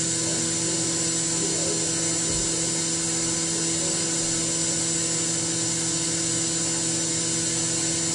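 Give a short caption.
Steady electrical hum with a thin high whine and hiss, unchanging throughout.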